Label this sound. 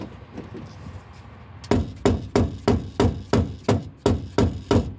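hammer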